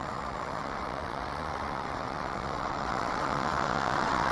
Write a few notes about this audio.
Long fret train passing slowly near the station, cars on the road. Tech Note : Sony PCM-M10 internal microphones.